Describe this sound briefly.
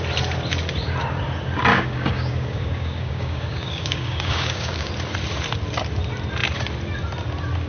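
Dry nipa palm fronds and husks rustling, with scattered sharp snaps and clicks, as a nipa fruit cluster is handled on its stalk.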